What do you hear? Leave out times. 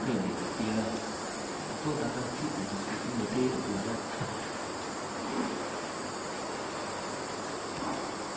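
A steady high-pitched chorus of night insects such as crickets.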